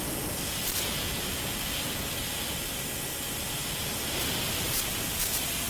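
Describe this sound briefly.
Loud, steady rush of air over a Mini Skywalker FPV plane in flight.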